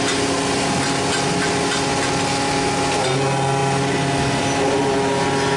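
Alpha 500-ton powder compacting press running: a loud, steady machine drone with several hum tones that shift about three seconds in, and a few faint knocks.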